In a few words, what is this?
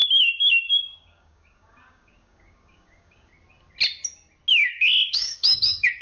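thrush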